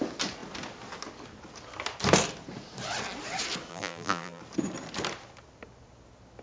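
Clothes and a bag being handled during packing: cloth rustling, a zip being pulled, and a heavy thud a little under two and a half seconds in.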